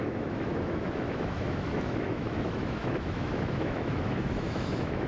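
Strong wind blowing across the microphone, a loud, steady rush heaviest in the low end.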